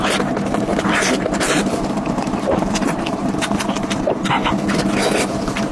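Close-miked wet, sticky tearing and squelching as plastic-gloved hands pull apart a large braised fish in sauce, mixed with chewing and mouth sounds: many small irregular clicks and crackles. A steady low hum runs underneath.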